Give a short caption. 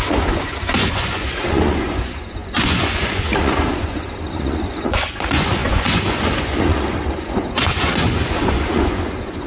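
Aerial fireworks shells bursting in quick succession.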